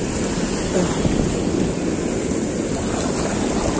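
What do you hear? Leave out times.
Ocean surf washing up a sand beach, foaming over the wet sand, with wind on the microphone.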